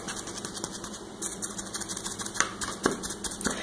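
Foam sponge brush dabbing and pressing Mod Podge into fabric strips on a craft pumpkin: faint, irregular soft taps and rustles, several a second, with a few sharper clicks in the second half.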